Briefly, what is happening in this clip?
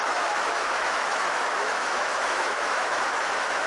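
Steady rain falling, an even hiss with scattered ticks of single drops.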